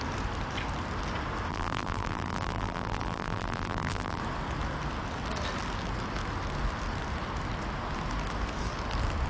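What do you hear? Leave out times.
Outdoor city ambience in light rain on wet pavement.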